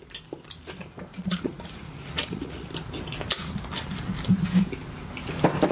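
Close-miked chewing and biting of a pizza slice: a steady run of wet, sticky mouth sounds and sharp crackling clicks.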